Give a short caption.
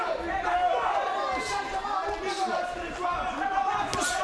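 Gloved punches landing in a boxing exchange: a dozen or so sharp smacks at irregular intervals, most of them in the first part. Underneath runs the steady shouting and calling of the ringside crowd.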